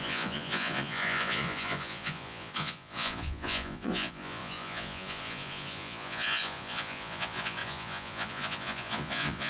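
Socket ratchet wrench clicking in short runs while it tightens the nuts on the car battery's terminal clamps, fastening power and earth leads. There is one sharper knock about four seconds in, and a fast run of clicks near the end.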